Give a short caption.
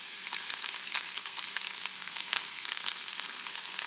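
Chicken breast, onion and soaked noodles stir-frying in sauce in a small pan, sizzling steadily while wooden chopsticks stir and tap against the pan.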